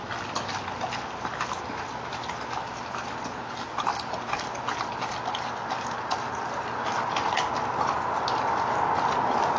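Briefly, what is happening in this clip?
Great Dane puppy chewing raw chicken backs, the bones crunching and cracking in an irregular run of sharp clicks.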